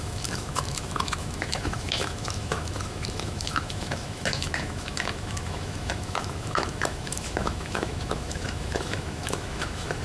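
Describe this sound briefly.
A Pomsky puppy chewing a crunchy piece of pork: irregular sharp crunches and clicks of teeth, coming in bunches with short pauses between.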